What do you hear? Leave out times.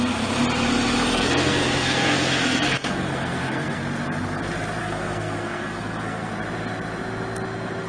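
A single-decker bus's diesel engine pulling away and accelerating.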